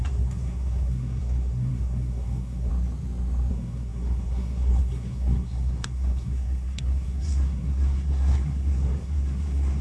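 Low rumble inside a moving Genting Skyway gondola cabin as it travels along the cable, with a couple of light clicks a little past the middle.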